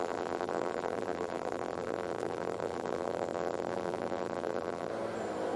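SNCF BB 7200-class electric locomotive BB 7381 moving slowly, giving a steady electrical hum with several whining tones from its traction equipment and cooling blowers.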